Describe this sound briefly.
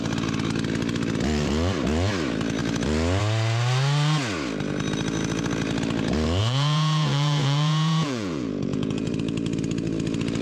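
Two-stroke chainsaw idling, with about six bursts of throttle in which the engine revs up and drops back to idle.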